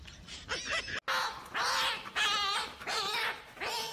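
A run of four loud, high yelping and whining cries with a wavering pitch. They begin after an abrupt cut about a second in.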